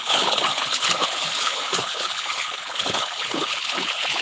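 Lots of fish thrashing in shallow water crowded inside a drawn-in fishing net, with hands reaching in among them: many small splashes in quick succession.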